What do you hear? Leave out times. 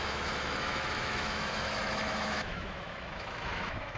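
Heavy diesel engine running steadily.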